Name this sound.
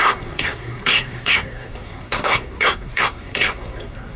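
stirring spoon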